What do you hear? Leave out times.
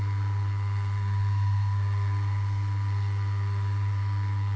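Steady low electrical hum, the buzz of a neon sign.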